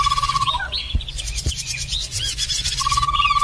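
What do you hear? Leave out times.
Bird-lure recording of small babblers calling.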